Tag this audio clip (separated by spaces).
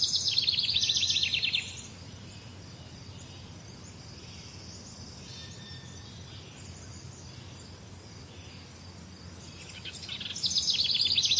ambient birds forest nature